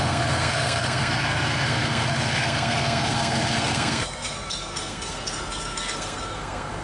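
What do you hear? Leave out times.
An approaching NJ Transit diesel locomotive sounds its horn in three separate blasts, the first short and the later two longer. The train's low rumble builds as it nears.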